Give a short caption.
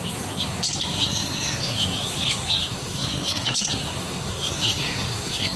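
Birds chirping: many short, sharp, high-pitched calls in frequent clusters, over a steady low background rumble.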